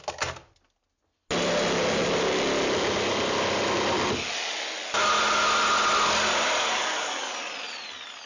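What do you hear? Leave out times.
Corded reciprocating saw cutting through old plywood in a boat's cabin. A few clatters come first.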